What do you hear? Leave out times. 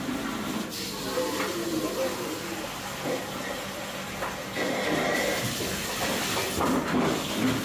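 Stainless-steel bowls and pans clanking as they are handled and rinsed, with several sharp metal clanks and water running from a tap.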